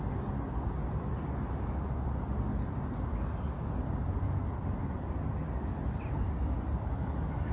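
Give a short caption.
Lakeside outdoor background.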